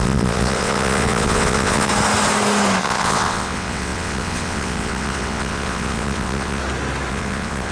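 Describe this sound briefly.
2003 Ford F350's 6.8-litre gas V10 driving past with its tyres hissing on wet pavement.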